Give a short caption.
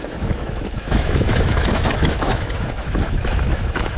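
Mountain bike descending a rough dirt singletrack: tyres on loose dirt and roots, the bike rattling and knocking over bumps, with wind noise on the handlebar-level camera microphone.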